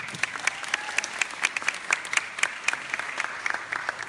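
Audience applauding, with many sharp individual claps close by standing out over the general clapping, which thins out near the end.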